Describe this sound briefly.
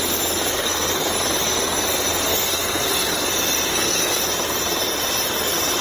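Mosquito XET helicopter's turbine engine running with a steady high whine and its rotor turning.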